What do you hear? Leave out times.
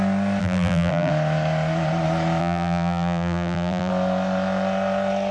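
Rally car engine at full throttle, accelerating hard past and away. Its pitch climbs through the gears.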